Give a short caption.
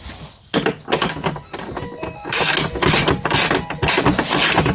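Socket ratchet wrench clicking in quick, repeated back-and-forth strokes as it turns the nut on a gas strut's mounting bolt.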